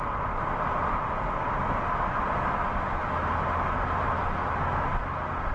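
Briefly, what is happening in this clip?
Steady road noise of a car driving at highway speed: a continuous rush of tyre and wind noise with a low rumble underneath.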